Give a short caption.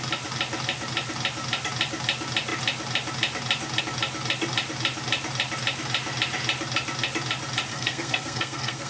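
Brass beam-type Stirling hot-air engine running slowly on a small flame.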